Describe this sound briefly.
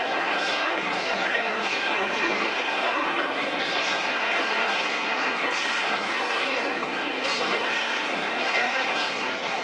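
Church bells pealing, many bells ringing together and overlapping.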